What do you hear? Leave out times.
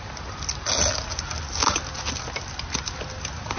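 Handling noise as a fabric frame bag is strapped to an e-bike's top tube.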